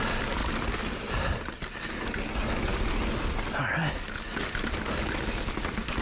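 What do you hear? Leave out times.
A mountain bike riding fast down a dirt and rock singletrack. The knobby tyres rumble over the ground while the bike rattles and knocks over roots and rocks, giving a dense run of small clicks and clunks.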